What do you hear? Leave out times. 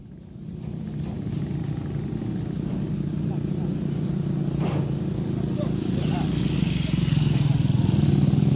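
Vehicle engines running: a road roller and motorcycles riding past.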